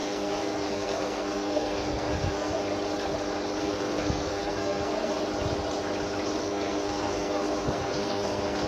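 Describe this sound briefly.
Submersible aquarium pump running steadily: a constant hum over an even rush of moving water.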